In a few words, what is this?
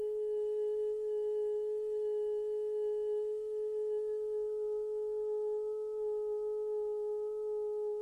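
woman's voice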